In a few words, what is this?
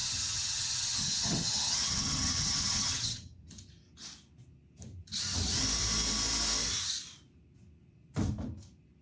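drill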